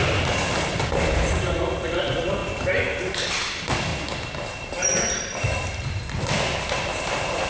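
A goalball, the heavy rubber ball with bells inside, hits the gym floor twice with heavy thuds about a quarter second and a second in, echoing in the hall, with voices around it.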